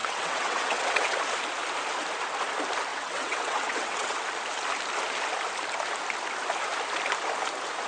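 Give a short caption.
Running water, like a stream, giving a steady rushing with gentle slow swells in level.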